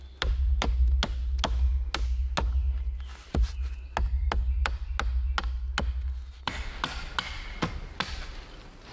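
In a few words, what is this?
wood chopping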